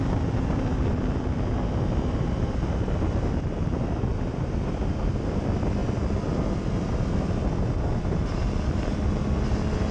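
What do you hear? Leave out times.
Sport motorcycle engine running hard at track speed, its pitch rising and falling, under heavy wind noise on the microphone.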